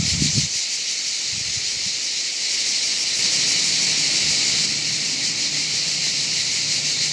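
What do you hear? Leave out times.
Steady, high-pitched chorus of insects shrilling in the summer heat.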